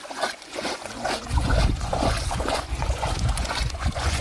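Round-framed mesh hand scoop net pushed through shallow muddy paddy water, with sloshing and trickling water. A low rumble comes in about one and a half seconds in.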